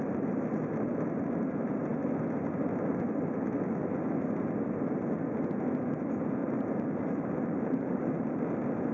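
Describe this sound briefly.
Steady cabin noise of an Airbus A321 climbing after takeoff: the jet engines at climb power and rushing air, heard inside the cabin, loud and unchanging.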